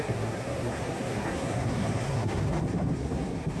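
Steady rushing rumble of air-handling and aircraft machinery in an airport jet bridge, growing slightly louder toward the aircraft door.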